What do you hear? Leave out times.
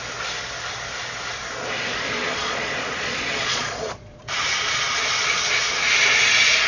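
Airbrush spraying paint: a steady hiss of air and paint.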